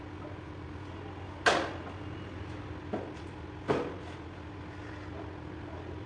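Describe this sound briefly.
Scattered knocks and clicks from parts of a KTM 390 motorcycle being handled as it is stripped: plastic fairing panels and fittings coming loose. About six sharp knocks.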